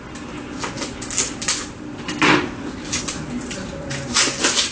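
Small plastic blind-bag toy capsule ball handled and opened by hand: irregular plastic clicks and crinkling, with a sharper snap about halfway and the loudest click near the end.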